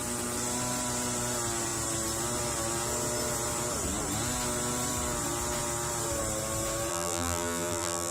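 20-inch Stihl MS5200 chainsaw's two-stroke engine running loud and steady, its pitch dipping briefly and picking up again about halfway through and once more near the end.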